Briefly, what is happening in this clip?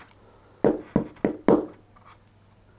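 Soft rustling of loose static grass fibres.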